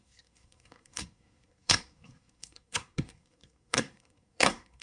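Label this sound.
slime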